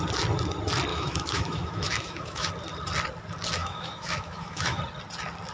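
Footsteps on a paved road, about two steps a second, over a low rumble of wind on the microphone and a faint steady high tone.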